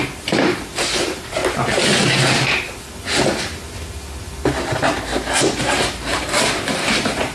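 Pieces of cardboard being handled on a workbench: a couple of sharp knocks, a longer scraping slide about one and a half seconds in, then a run of short taps and rubs.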